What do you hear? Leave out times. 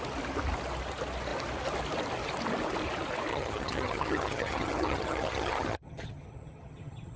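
Creek ambience of flowing water.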